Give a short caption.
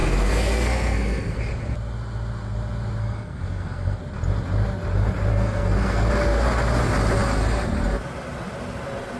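Bull backhoe loader's diesel engine running as the machine drives along a road.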